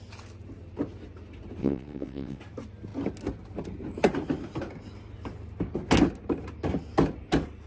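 Plastic knocks and clacks of a car headlight assembly being pushed and worked into its mounting against the front-end body panels, a series of sharp irregular hits with the loudest about six seconds in. A steady low hum runs underneath.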